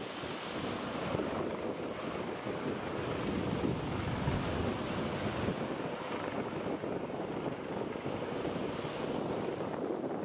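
Wind blowing hard across the microphone, with surf breaking on a rough, choppy sea; a steady rush of noise.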